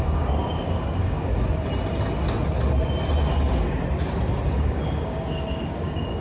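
Sotetsu 20000 series electric train pulling into a station platform: a steady low rumble of the running train, with a few short faint high tones, easing off near the end.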